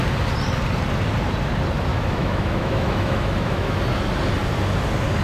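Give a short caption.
Steady street traffic rumble of passing vehicles.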